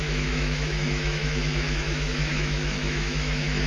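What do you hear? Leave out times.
Steady electrical buzz and low hum over a constant hiss, the audio-line noise of a webcam feed; no stork calls or bill-clattering stand out.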